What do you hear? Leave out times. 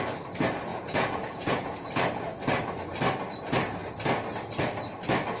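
Mechanical forging power hammer striking hot steel in a steady, even rhythm of sharp blows as a spade blank is forged.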